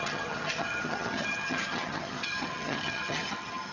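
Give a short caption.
Steam whistle of a 1918 Baldwin 2-10-0 Decapod steam locomotive sounding several chord blasts.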